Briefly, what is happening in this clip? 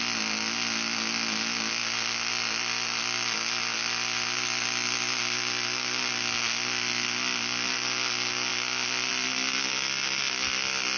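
De-stroked Cox .047 hybrid two-stroke glow engine with a Testors crankshaft, running steadily at high speed with an even, high-pitched buzz.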